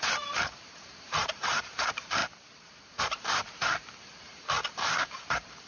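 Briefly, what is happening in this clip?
Domestic ducks quacking.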